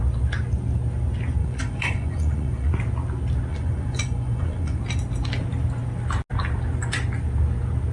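Cat eating dry kibble from a glass bowl: faint, irregular crunches and small clicks over a low steady hum.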